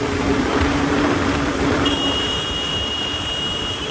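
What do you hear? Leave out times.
KTM RC single-cylinder engine running at a steady cruise, with heavy wind rush over the microphone.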